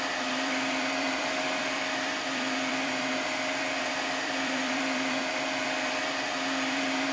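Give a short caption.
Large 3D printer running a print: a steady fan whir.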